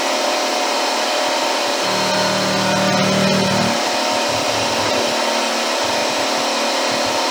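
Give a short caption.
Milling machine spindle running steadily while the cutter takes a light cut in the lower lug of a pistol barrel.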